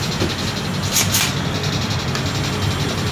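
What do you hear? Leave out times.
Light clicks and knocks of a circuit board being handled over a steady low background.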